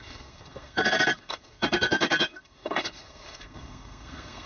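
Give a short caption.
Handling of small walnut strips and brass rivets on a workbench: a single sharp click.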